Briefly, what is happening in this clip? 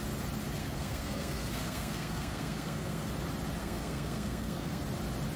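Car wash tunnel equipment running: a steady motor hum over a constant rushing noise, with no change in level.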